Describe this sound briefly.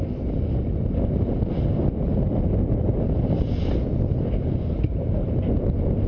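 Steady, loud rumble of wind buffeting the microphone, over a trolling boat's motor and choppy water splashing against the hull.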